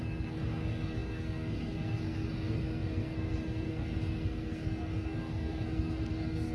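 Cabin noise of a Boeing 737-800 climbing after takeoff: a steady low rumble from its CFM56-7B turbofans with a constant hum of several fan tones, heard inside the cabin just ahead of the wing.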